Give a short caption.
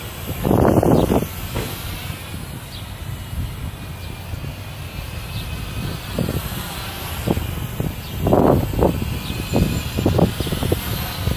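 Wind buffeting the microphone in gusts, with three stronger swells spread through, over a steady hiss.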